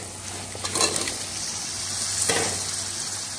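Onion-tomato masala frying and sizzling in oil in a metal pan, stirred with a slotted spoon, as cubed raw potatoes go in. Louder rushes of sizzle come about one second and two and a half seconds in.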